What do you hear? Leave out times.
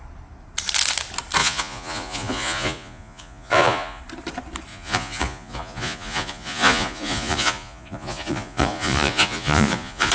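Cardboard box and hard plastic toy claw machine being handled on a wooden table: irregular scraping of cardboard flaps and sleeves, rustling, and plastic knocks and taps as the machine is slid out of its box.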